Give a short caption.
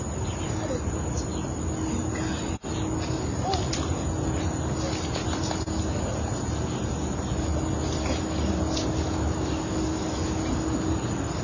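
A steady, unbroken high-pitched chorus of summer insects, with a faint low hum beneath it.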